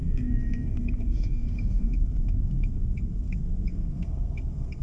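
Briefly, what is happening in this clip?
Inside a car driving on a snow-packed road: a steady low rumble of engine and tyres, with a few sharp knocks.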